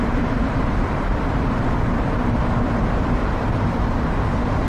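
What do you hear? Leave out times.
Steady driving noise of a car on city roads: tyre and engine rumble, with traffic noise around it.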